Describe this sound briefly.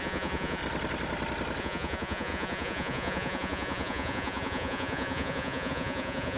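Kubota L2201DT compact tractor's diesel engine running steadily under load as it pulls a disc plow through the soil.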